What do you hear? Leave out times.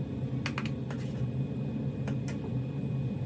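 Metal teaspoon clinking and tapping against the grinder cup and the moka pot's metal filter basket while ground coffee is scooped in.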